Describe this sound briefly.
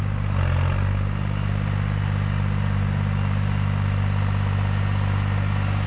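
Heavy equipment engine running.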